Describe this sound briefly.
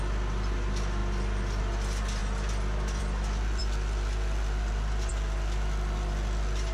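Massey Ferguson 590's four-cylinder Perkins diesel engine running steadily under load, heard from inside the cab, with an exhaust the owner calls healthy.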